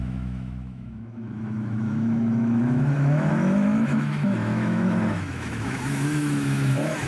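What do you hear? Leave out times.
Lada 2107's four-cylinder engine driven hard, its revs rising and dropping again and again.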